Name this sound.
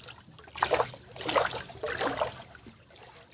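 water lapping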